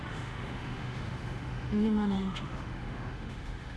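Steady low rumble of a bus engine and road noise heard from inside the passenger cabin, with a brief voice sound about halfway through.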